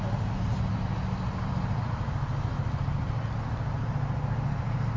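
A steady, loud, low motor drone with an even hum.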